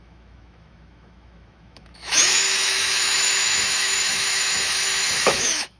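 Small power drill spinning up, running at a steady pitch for about three and a half seconds while drilling out a hawse hole in a plastic model ship hull, then spinning down.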